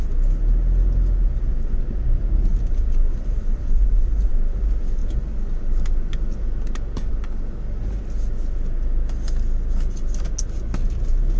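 Car driving slowly along a rough, unpaved track, heard from inside the cabin: a steady low road rumble with scattered clicks and knocks, more of them in the second half.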